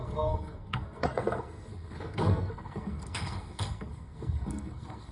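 Handling clicks and small metallic knocks from a 3/4-inch copper compression olive and fitting being worked onto old imperial copper pipe, about five separate clicks spread through the stretch.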